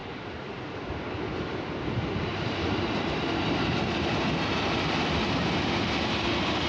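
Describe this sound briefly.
KRL commuter electric train passing on the double track, its wheels running on the rails.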